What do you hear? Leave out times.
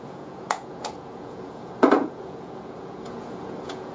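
Metallic clinks and knocks as pliers, freshly cast lead slugs and an aluminium slug mold strike an aluminium pie pan at a lead-casting bench. About six separate knocks.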